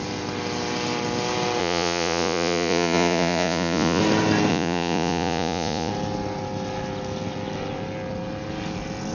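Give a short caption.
Gasoline engines and propellers of large radio-control warbird models in flight, with more than one engine note layered together.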